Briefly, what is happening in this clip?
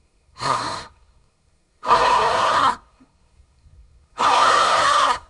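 A young man's short groan.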